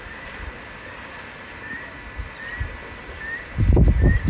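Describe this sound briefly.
Hippopotamus grunting.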